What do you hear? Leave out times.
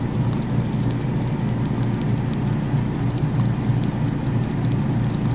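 Pet rats chewing treats and shuffling in wood-shaving bedding: scattered small crackles and clicks over a steady low hum.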